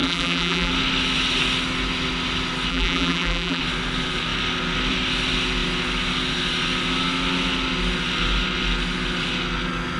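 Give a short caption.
Snowmobile engine running at a steady cruising speed while the sled travels over packed snow, a constant engine hum under an even hiss.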